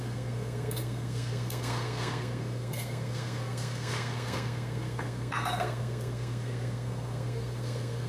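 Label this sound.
utensils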